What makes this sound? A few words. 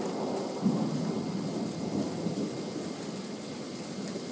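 thunder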